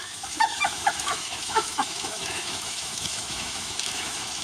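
Steady hiss of falling rain, with several short shouted voices in the first two seconds.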